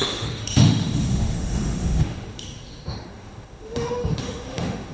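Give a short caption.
Squash rally: sharp knocks of the ball off racket and walls.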